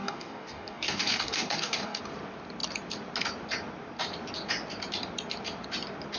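Typing on a computer keyboard: faint, irregular runs of short key clicks in small bursts.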